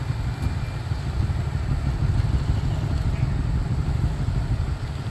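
Steady low rumble of a vehicle engine running.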